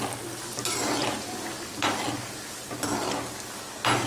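Peanuts sizzling in hot oil in a metal kadhai, stirred in strokes with a perforated metal ladle that scrapes against the pan. There is a sharp clink of the ladle on the pan about two seconds in.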